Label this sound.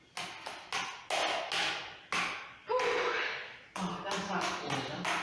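paintbrush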